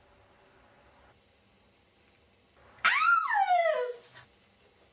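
A single high wailing cry, starting about two and a half seconds in and falling steadily in pitch for about a second and a half.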